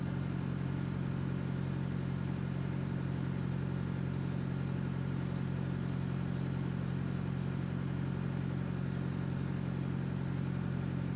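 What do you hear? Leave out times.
Steady diesel hum from a parked refrigerated tractor-trailer, its engine idling and its trailer's Carrier Transicold Vector 8600MT refrigeration unit running.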